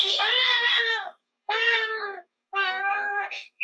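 A woman's voice holding three long, high, wordless notes, each under a second or so, with short breaks between. There is no accompaniment.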